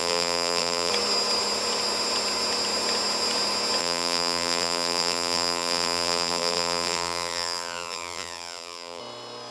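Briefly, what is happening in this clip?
Motor of a 400-watt Bosch Compact Kitchen Machine beating eggs and vanilla into creamed butter and sugar.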